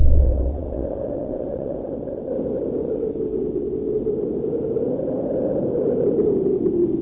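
Dramatic TV-serial background score: a deep boom hit that fades within about a second, followed by a low, wavering drone.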